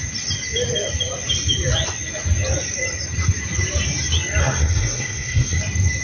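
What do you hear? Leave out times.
Outdoor garden ambience: insects drone in a steady high, even whine, with scattered short bird chirps over a low rumble.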